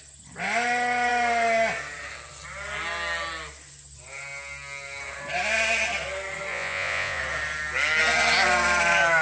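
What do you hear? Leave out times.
A flock of ewes bleating, one call after another throughout, several sheep at different pitches, over a steady low hum.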